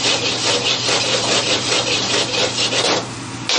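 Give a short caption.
Metal ladle scraping rapidly and clanking against a steel wok as egg fried rice is stir-fried, over a steady low hum.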